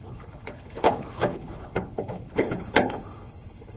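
Compressed door hinge spring, bound with zip ties, clicking and knocking against the steel hinge arms as it is pushed into place by hand: about five sharp metallic clicks, roughly half a second apart.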